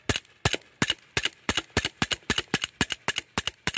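Daisy Powerline 1911A1 .177 CO2 BB pistol firing a rapid string of sharp shots, about four a second, emptying the magazine.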